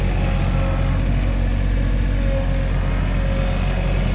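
Tractor engine running steadily with a constant low hum, holding an even pitch.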